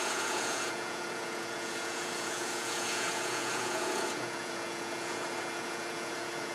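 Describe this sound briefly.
Wood lathe running with a steady hum while a gouge cuts a small Macassar ebony spindle.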